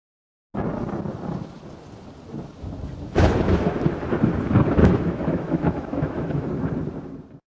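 Thunderstorm sound: rain with rumbling thunder that starts suddenly under a second in, a sharp thunderclap about three and a half seconds in and another crack around five seconds, cutting off abruptly just before the end.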